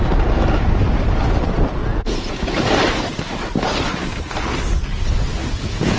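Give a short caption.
Wind rumbling on a moving snowboarder's microphone as the board slides over packed, groomed snow.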